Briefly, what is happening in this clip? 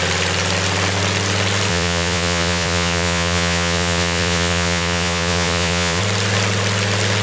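Bristol Hercules two-row sleeve-valve radial aero engine on a test stand.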